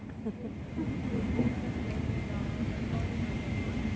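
Steady low rumble of an airliner cabin's ventilation while boarding, with a thin steady high whine joining about a second in and a faint murmur of passengers' voices.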